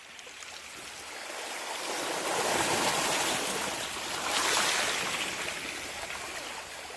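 Small sea waves washing in over a pebble shore, a steady rushing hiss that swells twice, about three seconds in and again near five seconds, then eases off.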